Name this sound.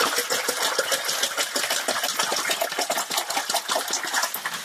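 crackling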